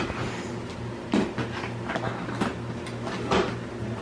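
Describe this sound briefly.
A large wrapped cardboard gift box being handled and turned over.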